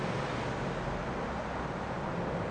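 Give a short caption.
Steady rumble of engines, like traffic.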